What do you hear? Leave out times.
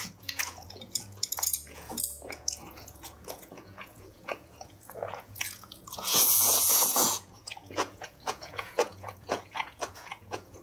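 Close-miked eating of rice and seasoned spring-greens side dishes: steady chewing and biting with many quick clicks and smacks.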